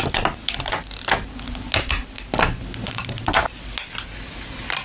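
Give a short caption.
Close-up paper-craft handling: printed stickers peeled off their backing sheet with tweezers, with paper rustling and crinkling and light scrapes and taps as the stickers are pressed down onto a journal page.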